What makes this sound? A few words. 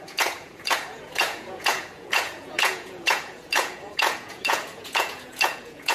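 clay pot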